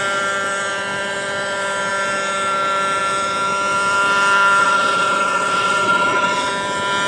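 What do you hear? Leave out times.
Combustion engine and rotors of a radio-controlled scale Sikorsky HO3S-1G model helicopter in flight.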